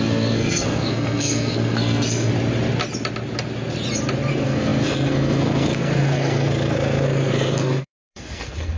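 A motorcycle engine running steadily at idle, with birds chirping over it; it breaks off suddenly near the end.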